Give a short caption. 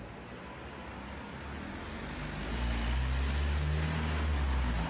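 Street traffic.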